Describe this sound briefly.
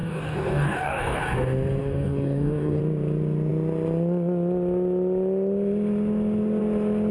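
Autocross car's engine revving up and falling back again and again as it is driven through a cone course.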